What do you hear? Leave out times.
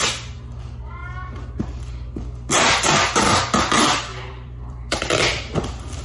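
Packing tape being pulled off a handheld tape dispenser and pressed onto a cardboard box.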